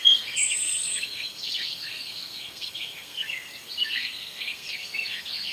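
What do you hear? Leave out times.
Outdoor birdsong: many birds chirping and calling at once, a dense chatter of short, quick chirps.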